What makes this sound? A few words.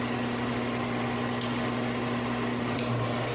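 hammer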